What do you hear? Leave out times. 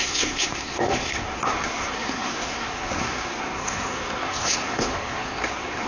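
Garlic being handled and cut on a wooden board: scattered knocks and clicks at an uneven pace.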